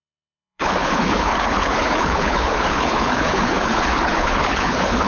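Shallow river rushing over a rocky riffle: a steady, even water noise that cuts in abruptly about half a second in after dead silence. The river is running a little high.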